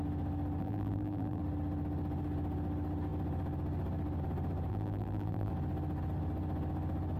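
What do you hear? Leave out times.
Diesel-electric EURO 3200 locomotive running at a steady pace, heard from its cab.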